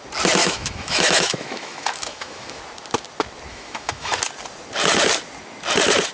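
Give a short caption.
G3-style airsoft rifle firing short full-auto bursts of rapid shots.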